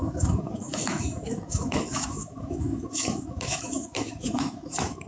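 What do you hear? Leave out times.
Slime being kneaded and squeezed by hand in a plastic bowl: irregular sticky clicks, pops and crackles as it stretches and presses.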